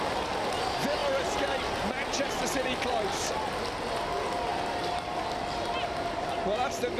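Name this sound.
crowd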